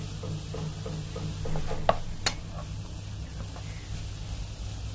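Spatula stirring the chicken and vegetable filling in a frying pan, with a run of light taps and scrapes and two sharper knocks of the spatula on the pan about two seconds in, over a steady low hum.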